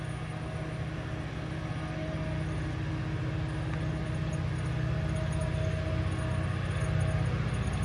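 Diesel locomotive engine running as a freight train approaches, a steady low drone growing gradually louder.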